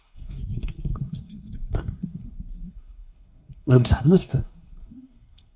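Low rustling and handling noise close to a handheld microphone, with many fine clicks, for about three seconds; about three and a half seconds in, a short spoken word, the loudest sound, then faint clicks.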